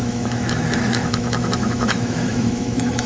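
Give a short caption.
Light clicks and small scrapes of stainless steel bolts being handled and threaded by hand into a waterjet intensifier's manifold, over a steady low hum.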